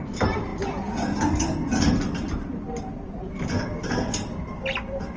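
Pet budgerigars twittering softly, with many scattered sharp clicks and ticks and a short chirp near the end.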